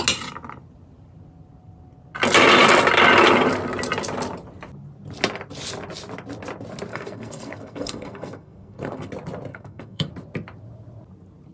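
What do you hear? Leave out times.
Chickpeas poured from a bowl onto a parchment-lined metal baking sheet.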